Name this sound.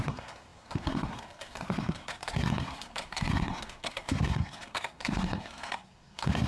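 chainsaw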